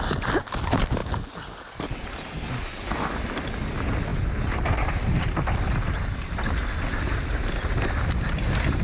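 Wind buffeting the microphone on a mountain bike riding downhill on a dirt trail, mixed with tyre noise and rattling from the bike. There are several sharp knocks about half a second in, then a steady rush.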